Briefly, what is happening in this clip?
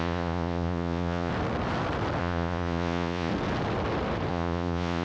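Freefall wind rushing over the camera's microphone: a loud, steady rush of air with a few brief swells.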